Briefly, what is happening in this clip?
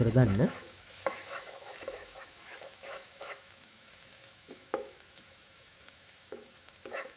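Chopped garlic and ginger sizzling in hot oil in a nonstick wok. A wooden spatula stirs them, scraping and tapping against the pan now and then.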